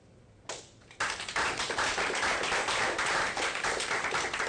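A small audience applauding: a single clap, then from about a second in dense, loud clapping that starts to thin out into separate claps near the end.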